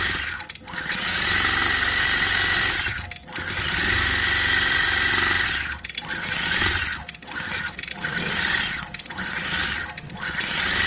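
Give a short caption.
Longarm quilting machine stitching.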